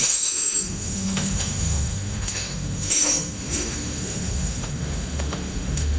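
Metal hand tools scraping and clattering as a long socket wrench works a bolt loose on a scooter engine's aluminium cylinder head, in short bursts about half a second in and again around three and four seconds in, over a steady low workshop hum.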